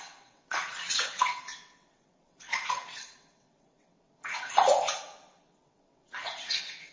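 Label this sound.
water splashing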